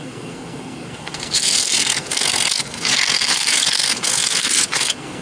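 A small hand-held pad scrubbed in about five short strokes over a blackened steel axe head, a dry hissing scrape with brief pauses between strokes, rubbing back the blackening to bring out the etched design.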